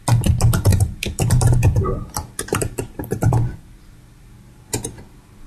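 Quick typing on a computer keyboard, a rapid run of key clicks that stops after about four seconds, followed by a single click about five seconds in.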